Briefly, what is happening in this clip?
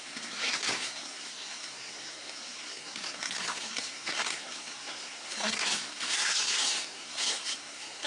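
Green palm fronds rustling in short bursts as they are handled and fastened onto the shelter, over the steady hiss of a flowing stream.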